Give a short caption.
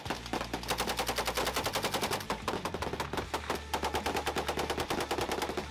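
Mad-minute volley: many rifles and machine guns firing at once along a firing line, the shots overlapping into a dense, unbroken stream of gunfire.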